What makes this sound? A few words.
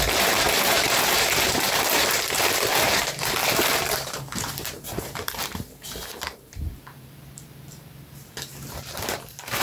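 chip bag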